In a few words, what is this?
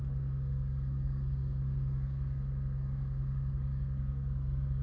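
machine hum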